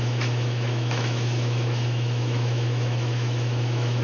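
Steady low mechanical hum of laundry-room machines, with a couple of faint clicks about half a second and a second in.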